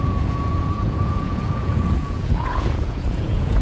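Wind buffeting the microphone, a low rumbling noise throughout, with a thin steady tone running underneath that stops a little past halfway.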